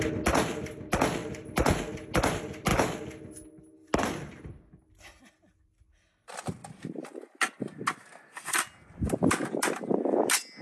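AR-style semi-automatic rifle fired seven times in quick succession, roughly one shot every half second to second, with a brief ring after the louder reports. After a pause of about two seconds, a run of fainter sharp cracks and clatter follows.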